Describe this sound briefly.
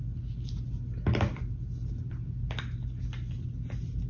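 Small handling sounds of a plastic lotion tube and hands: faint rustles and taps.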